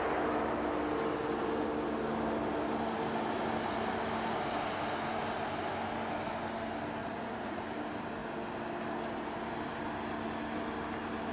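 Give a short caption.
Diesel engine of a GWR Class 43 HST power car running close by: a loud, steady drone held at one constant pitch.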